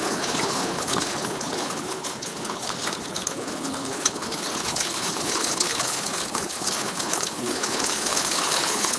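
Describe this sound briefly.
Heavy rain pouring and spattering on a wet balcony and the rooftops below, with wind.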